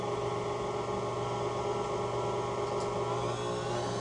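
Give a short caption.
KitchenAid tilt-head stand mixer running steadily, its motor humming as the beater turns flour into cookie dough.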